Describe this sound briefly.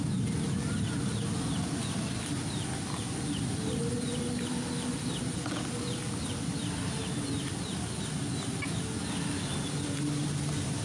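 Animal calls.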